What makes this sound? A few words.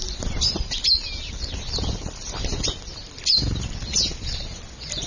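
birds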